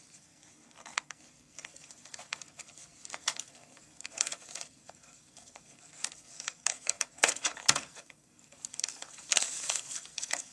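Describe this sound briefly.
Paper and plastic packaging crinkling and crackling in irregular bursts as a sterile suction catheter kit's paper lid is peeled off its plastic tray and the packets inside are handled.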